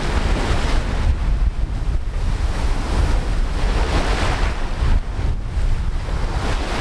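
Strong wind buffeting the microphone over the rush of sea waves, a steady noisy rumble with no pauses.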